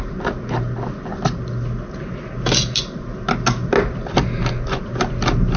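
Phillips screwdriver backing screws out of an aluminium case: a quick run of small clicks, about four a second, with a couple of louder knocks about three and four seconds in.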